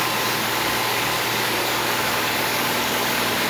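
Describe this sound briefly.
New engine running steadily under about 80% load on a dynamometer during its run-in, a loud, even drone with no change in speed.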